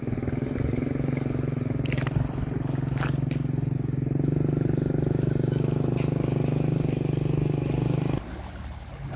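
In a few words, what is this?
vehicle engine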